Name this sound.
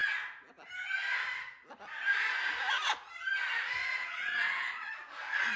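macaw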